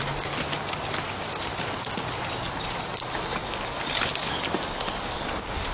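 Blue jays foraging on dry ground and dead wood: scattered, irregular pecking taps and clicks. One brief high bird chirp comes near the end.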